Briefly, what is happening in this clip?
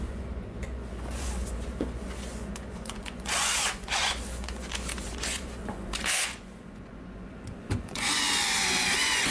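A cordless drill-driver with a screwdriver bit runs in a few short bursts.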